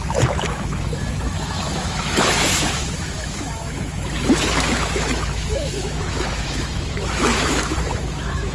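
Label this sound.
lake waves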